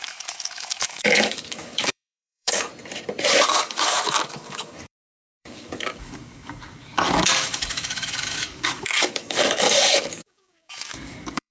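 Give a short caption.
Hands handling, scraping and pressing cardboard pieces together, in short patches cut off abruptly by dead silence.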